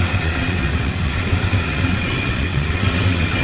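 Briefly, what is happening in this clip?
Freight train's container wagons rolling past on steel rails: a steady low rumble of wheels on track.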